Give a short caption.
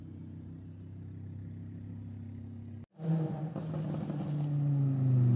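Lamborghini Huracán V10 with a modified exhaust running steadily at idle.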